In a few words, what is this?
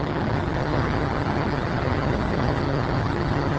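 engine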